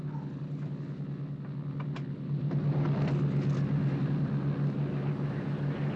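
Steady drone of a light aircraft's propeller engines heard from inside the cabin. It grows louder about two and a half seconds in as the cabin door is opened in flight, with a faint click just before.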